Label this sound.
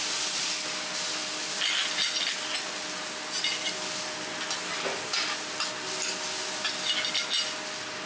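griddle sizzle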